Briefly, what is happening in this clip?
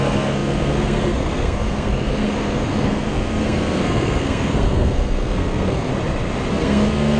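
Triumph Tiger 1050's three-cylinder engine running under way on a mountain road, mixed with steady wind noise on the microphone; the engine's pitch steps up or down a few times as the throttle and gears change.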